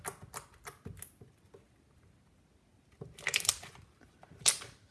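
Sticky white slime with golden sprinkles clicking and popping under fingers pressing into it, then crackling loudly twice as it is stretched and pulled apart.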